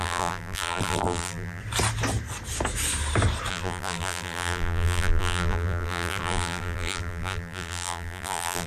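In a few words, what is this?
paper pages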